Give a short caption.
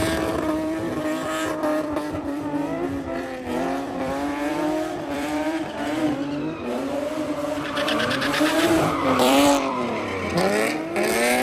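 A car doing donuts: its engine revving hard and held high, the pitch wavering up and down, over the squeal of spinning tyres.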